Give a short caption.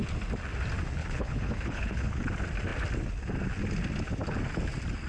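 Mountain bike descending a dirt and gravel trail at speed: tyres rumbling over the ground, with the bike knocking and rattling over bumps. Wind buffets the microphone throughout.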